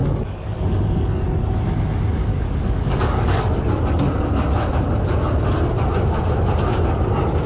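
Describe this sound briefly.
Bizon Z056 combine harvester running steadily, its diesel engine and machinery making a continuous heavy drone with scattered rattles.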